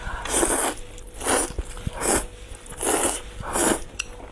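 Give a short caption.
Close-miked eating.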